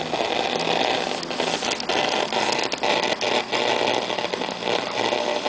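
Solid-state table radio on the AM band being tuned across the dial: static hiss and crackling from its speaker between stations.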